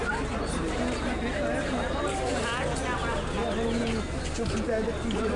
Rahba Kedima, Marrakesh, Marokko - market walk
Marrakesh, Median, walk over market area at Rahba Kedima
(Sony D50, DPA4060)
Marrakesh, Morocco, 25 February 2014